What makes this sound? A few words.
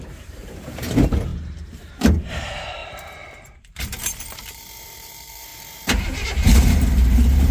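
truck engine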